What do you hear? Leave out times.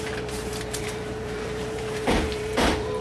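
Hammer blows from floor work: a few scattered knocks.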